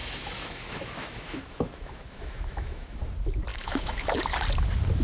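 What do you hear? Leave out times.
Small waves lapping and sloshing against the side of a fishing boat.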